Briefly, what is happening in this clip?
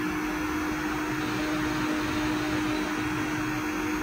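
CNC router spindle running with a steady hum over a hiss, while its small bit bores holes into a wooden panel.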